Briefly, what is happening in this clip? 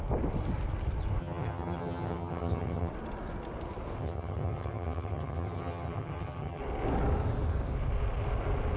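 Wind rushing over the microphone of a Super73 Mojave electric bike on the move, with the thin whine of its electric motor slowly rising and falling in pitch.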